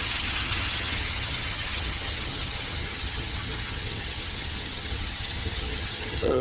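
Tri-tip steaks sizzling in a frying pan: a steady hiss, with a low steady hum underneath.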